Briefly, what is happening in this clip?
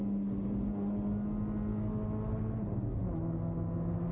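Racing Mazda Miata's four-cylinder engine heard from inside the cabin while lapping the track.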